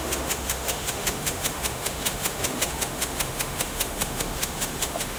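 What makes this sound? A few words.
brush bristles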